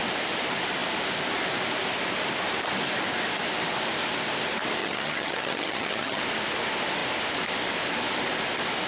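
Steady rushing-water noise, with a few faint clicks along the way.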